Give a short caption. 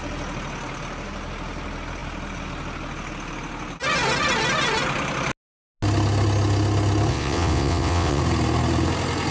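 Toy construction vehicles moving on dirt.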